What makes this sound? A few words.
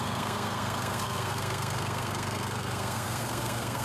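mower engine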